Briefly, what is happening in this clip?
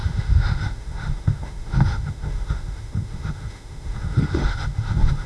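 Wind buffeting the camera microphone with footsteps on dry dirt and brush while walking.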